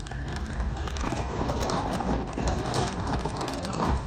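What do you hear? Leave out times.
Plastic zip-lock freezer bag crinkling and rustling as it is handled and filled.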